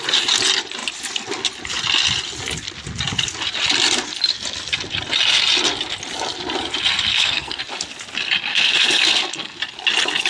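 Crushed-stone railway ballast being raked and scraped by hand during track dressing, the stones rattling and crunching in repeated strokes about every one to two seconds.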